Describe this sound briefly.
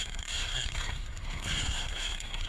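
Large big-game lever-drag fishing reel being cranked by hand to wind in line.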